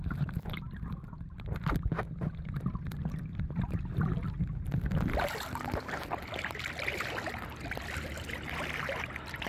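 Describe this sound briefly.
Sea waves lapping and splashing around a camera held at the water surface, over a steady low hum.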